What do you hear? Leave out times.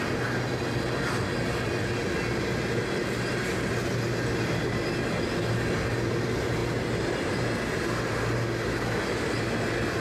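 Canadian Pacific freight train rolling past, a steady rumble of the cars with their wheels clacking over the rail joints.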